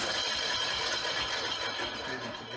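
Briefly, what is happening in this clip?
Home-built compressed-air motor running on a test rig: a rapid clatter of air pulses with hiss as its two cylinders drive the rotor round the oval ring.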